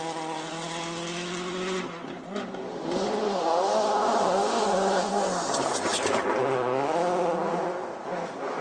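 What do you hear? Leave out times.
Citroën C4 WRC rally car's turbocharged four-cylinder engine revving hard, its pitch climbing and dropping again and again through the gear changes as it passes at speed on loose gravel. The tyres scrabble on the stones throughout.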